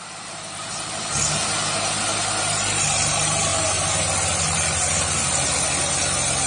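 Diesel tractor engines running hard under heavy load as a Swaraj 744 FE tows a sugarcane-laden Mahindra tractor and trailer out of a field. The sound fades in, then the steady engine note comes in louder about a second in.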